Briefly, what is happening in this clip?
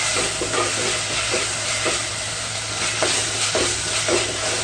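Onions and chopped tomato sizzling as they fry in an earthenware clay pot, stirred with a wooden spatula that scrapes and taps against the pot's clay sides and bottom.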